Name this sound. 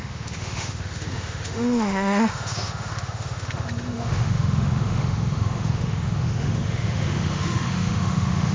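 motorcycle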